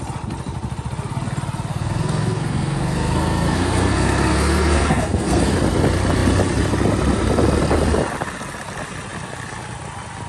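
Hero motorcycle engine running under way, getting louder from about one and a half seconds in, then dropping off suddenly about seven and a half seconds in.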